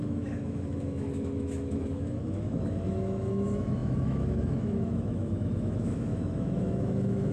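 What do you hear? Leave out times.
City bus's engine and drivetrain running, heard from inside the cabin over road rumble.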